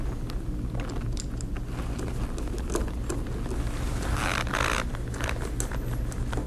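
Light clicks and scrapes of hands handling a screwdriver and the metal parts of a mechanical calculator's frame. There is a brief rustle about four and a half seconds in, over a steady low hum.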